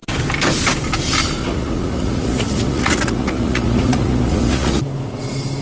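Cabin noise of a 2004 Mercury Sable's 3.0 L DOHC V6 running, a steady low rumble with faint scattered clicks. About five seconds in it cuts abruptly to a steadier low hum with a held low tone.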